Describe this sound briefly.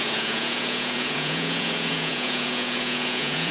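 1979 Plymouth Volare's engine running loud inside a closed garage, held on the brakes and revved into a burnout.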